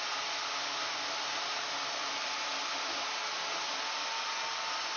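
Bauer, Milwaukee and DeWalt portable bandsaws running together, their blades cutting through square metal tubing: a loud, steady whir with a faint wavering tone.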